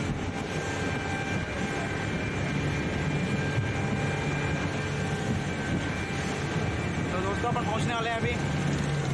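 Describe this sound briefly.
Speedboat outboard motor running steadily at speed, a constant drone mixed with rushing wind and water.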